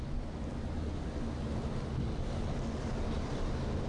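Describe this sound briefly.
Apache 47 offshore powerboat's engines running at a steady drone as the boat cuts through breaking waves, with surf and wind on the microphone mixed in.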